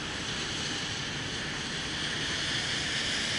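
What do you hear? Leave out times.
Steady hiss of rain on a city street.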